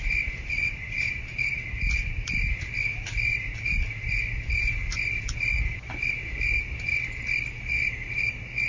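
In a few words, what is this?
cricket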